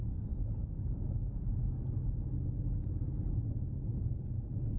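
Steady low rumble of a car being driven slowly, heard from inside the cabin: engine and tyre noise on the road.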